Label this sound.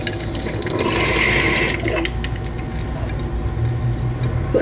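bong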